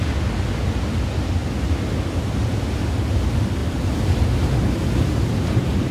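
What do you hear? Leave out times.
Ocean waves and surf in three stretches, each fading out briefly before the next. First a steady wash.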